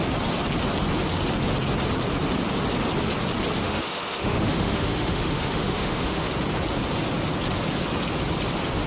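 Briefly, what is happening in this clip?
Heavy rain drumming steadily on a tin roof, with thunder rumbling low underneath.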